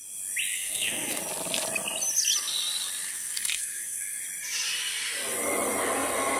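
Jungle ambience fading in, with bird calls and chirps, one longer falling call about half a second in. A denser rushing noise takes over near the end.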